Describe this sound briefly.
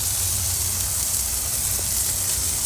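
Fat cap of a bone-in ribeye steak sizzling steadily, held edge-down with tongs on a hot grill grate to render the fat, over a low steady hum.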